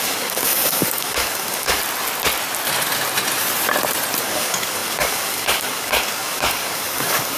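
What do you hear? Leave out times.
Hand forging with a stone hammer on hot axe stock: sharp, irregular blows.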